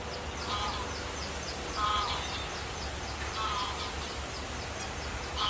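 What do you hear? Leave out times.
Geese calling from a distance.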